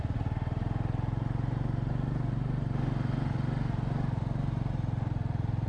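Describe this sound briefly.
Bajaj Boxer's single-cylinder four-stroke engine running just after being restarted from a drowning in swamp water.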